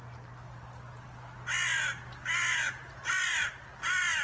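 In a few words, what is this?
crow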